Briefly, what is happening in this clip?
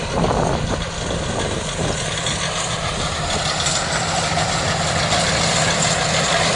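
Iseki rice combine harvester's diesel engine running steadily while cutting ripe rice.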